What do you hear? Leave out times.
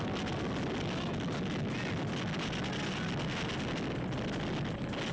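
Strong wind buffeting the microphone: a loud, steady, rumbling wind noise, with the rush of a rough sea beneath it.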